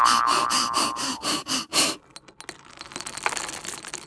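A person laughing in a quick string of bursts, about four a second, for around two seconds. Faint scattered clicks follow.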